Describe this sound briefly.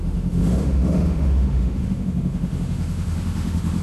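Air-cooled flat-four engine with twin carburettors in a Porsche 356 Speedster replica, idling as it warms up after a cold start.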